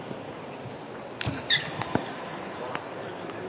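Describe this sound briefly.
Table tennis rallies: the celluloid ball clicking sharply off the rubber-faced bats and bouncing on the table, in quick irregular exchanges, over a steady murmur of hall noise.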